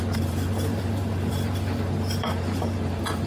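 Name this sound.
rolling pin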